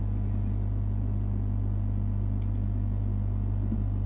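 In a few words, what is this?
hum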